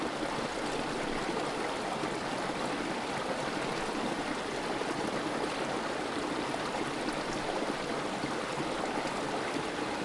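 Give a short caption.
Creek water trickling and spilling over rocks in a small cascade.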